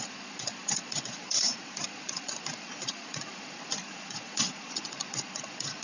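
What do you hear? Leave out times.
Typing on a computer keyboard: faint, irregular keystrokes.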